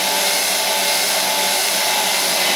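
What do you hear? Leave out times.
Cordless drill driver turning a spiral combination drill-tap-countersink bit through acrylic sheet, cutting an M3 thread.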